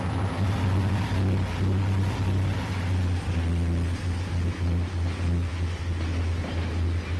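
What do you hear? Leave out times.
Southern Pacific freight diesels, led by an EMD SD40T-2 with its turbocharged 16-cylinder engine, running past with a steady low engine drone and rumble.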